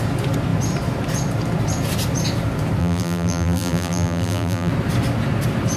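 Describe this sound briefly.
Hair-cutting scissors snipping hair in quick, irregular runs of short metallic snips, with a faint low hum underneath.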